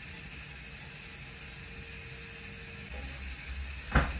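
Steady hiss of kitchen room tone, then a single sharp click about four seconds in as the refrigerator door is worked.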